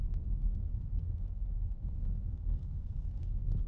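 Steady low rumble of a car's engine and tyres heard from inside the cabin while driving, with one brief high tick about a third of a second in.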